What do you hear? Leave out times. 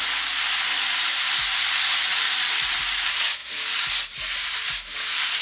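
Konjac noodles and mixed vegetables sizzling in a hot frying pan as they are stirred with tongs.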